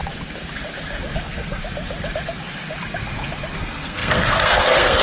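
Wind rumbling on the microphone. About four seconds in, a steady rushing hiss starts suddenly: water pouring from a drain pipe into a concrete canal.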